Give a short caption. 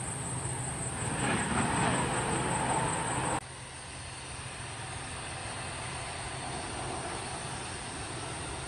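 Jet engine noise from a three-engine Dassault Falcon business jet landing and rolling out on the runway, with a steady hum and high whine.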